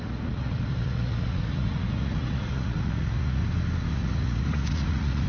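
Onboard-camera sound of an E-flite Valiant RC plane in flight: a steady low drone from its electric motor and propeller mixed with rushing wind, slowly getting louder.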